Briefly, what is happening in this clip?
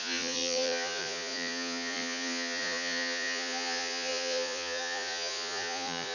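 Pressure washer running with a steady motor hum and the hiss of its water spray.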